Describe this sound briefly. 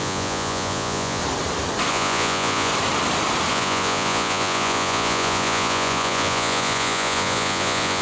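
Waterfall rushing, the water high after the previous day's rain.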